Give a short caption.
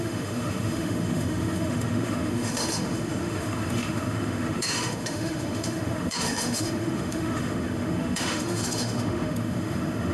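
A metal ladle clinking and scraping against a wok while fried vegetarian chicken pieces are scooped out of hot oil.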